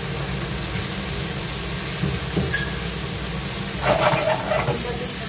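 Shrimp frying in oil in a pan, a steady sizzling hiss, with a brief louder clatter about four seconds in as the pan is handled.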